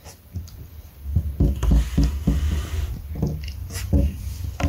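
Soft, scattered knocks and rubbing from hands handling things on a wooden tabletop, with a low rumble from about one to two and a half seconds in.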